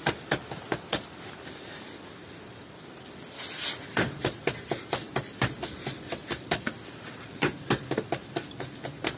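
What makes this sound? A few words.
knocks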